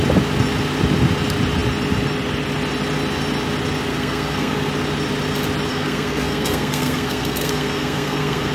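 Truck-mounted crane's engine running steadily at idle, a constant even hum.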